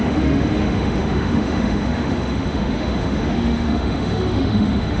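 Taipei Metro electric train running: a steady rumble of wheels on track with a faint, thin, high whine.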